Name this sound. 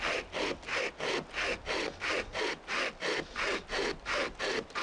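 hand saw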